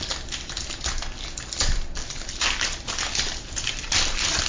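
Irregular crinkling and crackling of a trading-card pack wrapper and cards being handled between card reveals.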